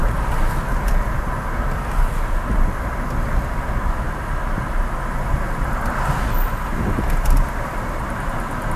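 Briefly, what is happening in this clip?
Steady road and engine noise of a moving car, deepest at the low end, with a faint steady hum running through it.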